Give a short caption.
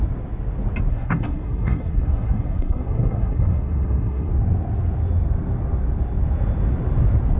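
Strong wind buffeting the microphone as a steady low rumble, over rough, choppy sea around the boat.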